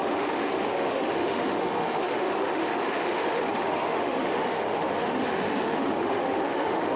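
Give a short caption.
Freight train of intermodal tank containers on flat wagons rolling past close by: the steady rolling noise of steel wheels on the rails, with faint clicks here and there as the wagons pass over the track.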